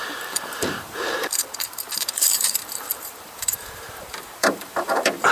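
Metallic jingling and clicking of fishing tackle being handled: a rattling lipless crankbait (Rat-L-Trap) and its treble hooks, with several sharp knocks of gear in the boat, the loudest about two and a half seconds in.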